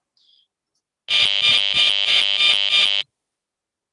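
A cordless phone's radio signal made audible: a bouncing buzz with a very regular rhythm, starting about a second in and cutting off abruptly about two seconds later. A cell antenna whine sits behind it.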